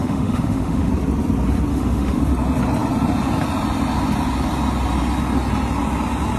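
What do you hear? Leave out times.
Steady sizzling hiss from a large flat griddle where boiled eggs, oil and green chilli masala fry and steam after liquid is poured on.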